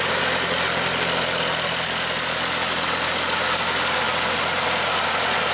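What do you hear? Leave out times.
Eicher 5660 tractor's three-cylinder diesel engine running steadily under load while driving a rotary tiller through wet paddy mud. The engine note dips and recovers slightly a few times as the load changes.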